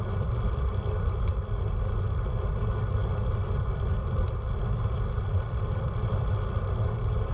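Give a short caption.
Steady wind rumble on a handlebar-mounted GoPro's microphone while riding a road bike at speed, with the tyres rolling on asphalt underneath.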